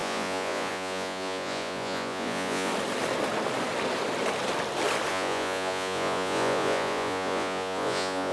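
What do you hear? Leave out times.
Waves and surf washing, with wind buffeting the microphone.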